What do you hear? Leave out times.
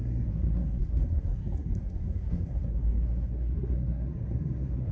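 Car being driven along a city street.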